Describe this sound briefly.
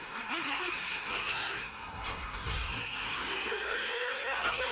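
Small two-stroke nitro glow engines of 1/8-scale RC GT cars revving hard at high pitch, several engines overlapping, each pitch rising and falling quickly as the throttle opens and closes.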